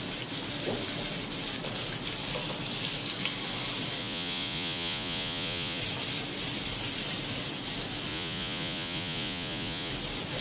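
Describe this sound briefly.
Marinated chicken leg quarters searing in hot olive oil in a nonstick frying pan over high heat: a steady sizzling hiss with a few faint spits.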